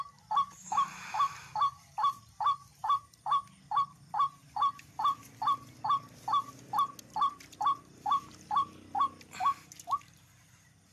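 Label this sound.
rail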